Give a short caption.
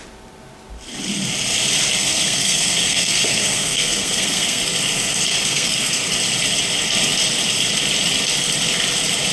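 A few faint clicks.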